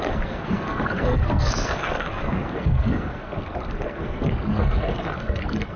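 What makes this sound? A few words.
wind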